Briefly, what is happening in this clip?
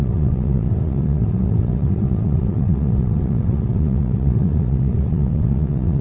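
Steady cabin noise inside an Embraer ERJ-175 airliner on descent: its GE CF34-8E turbofan engines and the airflow over the fuselage make a low, even rumble with no changes.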